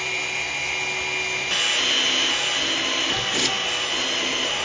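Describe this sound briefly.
Ender 3 3D printer running a print.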